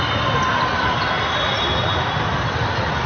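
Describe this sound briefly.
Busy volleyball tournament hall: volleyballs bouncing and thudding on the court floors, over a steady background of many voices.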